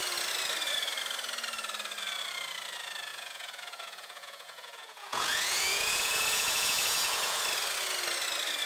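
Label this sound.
mitre saw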